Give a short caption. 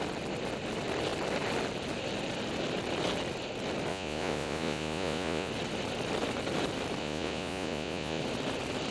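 Off-road vehicle engine running steadily while riding a rough dirt track, mixed with wind and trail rumble on a helmet-mounted camera.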